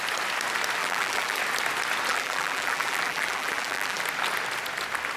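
Theatre audience applauding, a steady patter of many hands clapping that eases slightly near the end.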